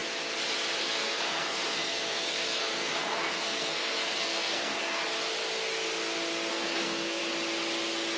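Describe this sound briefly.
Pressure washer spraying water from its wand onto wooden stall walls: a steady hiss from the jet over a steady hum.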